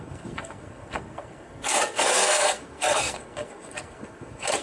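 Handheld cordless drill/driver running in several short bursts. The longest lasts about half a second, about two seconds in; two quick bursts come near the end.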